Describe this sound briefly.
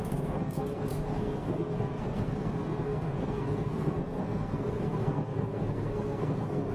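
JR Central 313 series 8000-subseries electric train running, heard inside the car end of motor car KuMoHa 313-8502: a continuous rumble of wheels on rail with a steady hum.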